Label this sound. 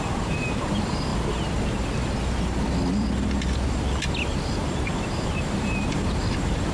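ground hornbill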